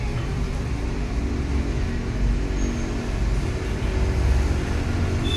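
A steady low rumble, with a brief high tone near the end.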